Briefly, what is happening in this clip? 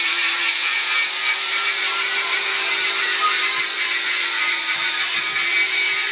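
Electric angle grinder running steadily with a sanding disc, its motor whine under the hiss of the disc grinding paint off a metal motorcycle fuel tank.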